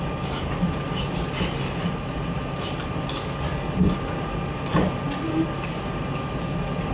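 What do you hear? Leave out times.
Wire whisk stirring browned flour and hot water into a thick asida dough in a pan: a run of small scraping taps and clinks against the pan, with a few louder knocks, over a steady low hum.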